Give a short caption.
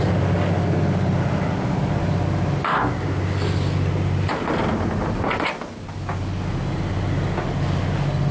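A steady low rumble with a few sharp knocks and clanks, typical of handling and footsteps while moving about on a steel machine.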